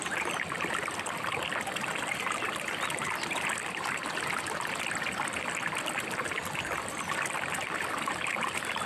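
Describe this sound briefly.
A babbling river running steadily: an even, continuous rush of flowing water.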